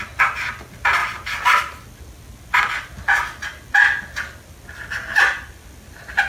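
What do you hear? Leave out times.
Felt-tip marker squeaking and scratching across paper in short, irregular strokes as letters are written, about a dozen strokes in all.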